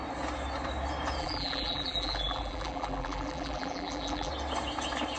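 Steady low rumble under a hiss of outdoor ambience, with a few short, high bird chirps about one and a half seconds in.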